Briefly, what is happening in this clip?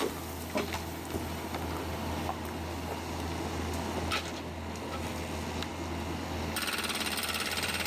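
Excavator at work: its diesel engine runs with a steady low hum under a dense clatter of metal and rock knocking. The sound changes abruptly several times.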